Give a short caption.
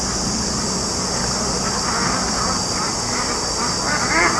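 Ducks quacking.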